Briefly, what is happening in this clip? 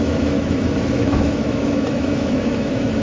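Steady mechanical drone of a food truck's kitchen machinery running.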